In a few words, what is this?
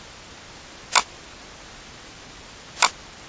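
mouse click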